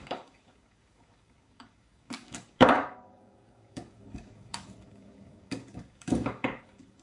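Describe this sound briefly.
Electrical tape pulled off the roll in several short rasps and strips pressed onto a circuit board.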